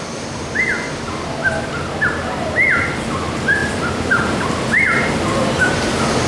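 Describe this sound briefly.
An animal calling over and over.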